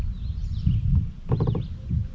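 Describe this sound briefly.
Wind rumble and small waves lapping against a kayak hull, with faint bird chirps.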